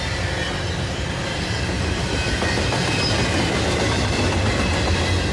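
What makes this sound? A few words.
freight train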